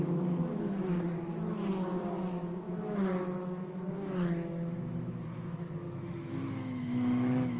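Racing car engines running at speed as several cars go by, the engine note sliding down in pitch with each pass.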